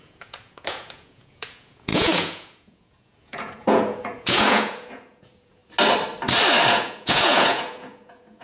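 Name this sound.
impact wrench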